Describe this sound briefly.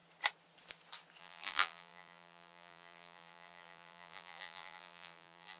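Scattered clicks and light knocks of a screwdriver and parts handled while a Ferm angle grinder is taken apart.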